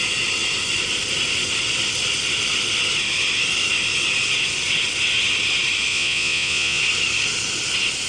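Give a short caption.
Air plasma cutter of an NBC 288 multi-process welder cutting steel plate: a loud, steady hiss of the arc and compressed air.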